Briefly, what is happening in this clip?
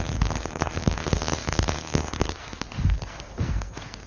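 Hiss and crackle of an old FM-radio-to-cassette recording, with no programme sound. It fades slowly.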